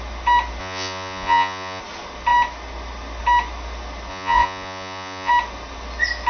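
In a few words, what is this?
therapy laser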